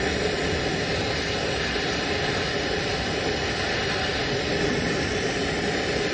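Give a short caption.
Brazing torch flame burning with a steady rushing hiss while a copper refrigerant line is brazed to repair a leak.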